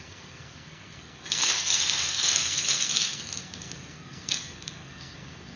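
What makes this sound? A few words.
plastic bag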